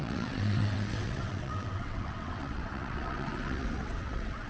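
Street traffic: a motor vehicle's engine running close by, loudest about a second in, over a low rumble of wind on the microphone.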